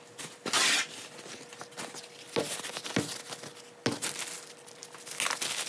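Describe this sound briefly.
Disposable plastic gloves and paper towel crinkling and rustling as hands handle raw chicken strips, in irregular spells.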